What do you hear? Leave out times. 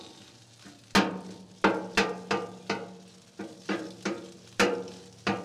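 Metal spatula repeatedly chopping and scraping against the steel top of a Blackstone griddle, breaking up raw sausage as it fries.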